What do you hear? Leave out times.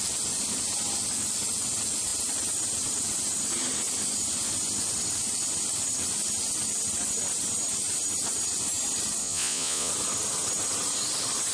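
Steady hiss and crackle of an automatic orbital welding machine running a weld around a pipeline joint.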